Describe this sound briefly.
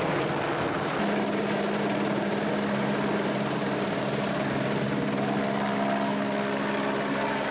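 Helicopter flying overhead: a steady, loud rotor and turbine din with a low hum.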